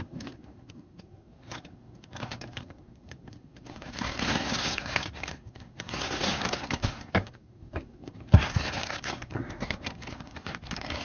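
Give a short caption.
Plastic mailing bag crinkling in irregular bursts as it is handled and cut open with scissors, with a few sharp clicks.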